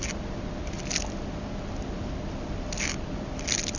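A Chinese painting brush drawn across the painting in four short, faint swishing strokes, the last two close together: fine outlining strokes touching up the cabbage stems.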